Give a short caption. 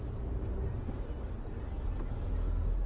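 Peugeot 308 driving through city traffic, heard from inside the cabin: a steady low rumble of engine and road noise.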